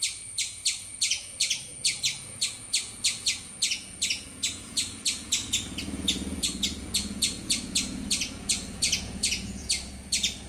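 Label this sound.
animal calls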